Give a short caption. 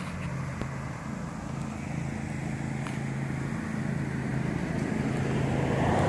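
Car driving slowly.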